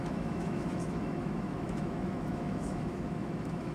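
Steady low rumble of jet engines and airflow inside an airliner cabin as it taxis onto the runway, with a faint steady whine.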